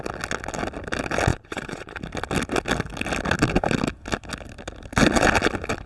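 Foil-lined plastic candy wrapper crinkling and tearing as it is opened by hand, in irregular crackles, with a sharp tap about a second in and a louder burst of crinkling near the end.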